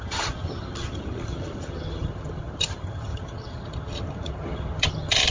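Low handling noise and a few scattered clicks, then near the end a newly wired-in electric fuel pump starts up, ticking rapidly and loudly.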